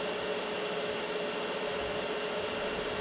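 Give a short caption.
Steady whirring hiss of a 3D printer's cooling fans running while the hotend preheats for extrusion, with a faint steady hum under it.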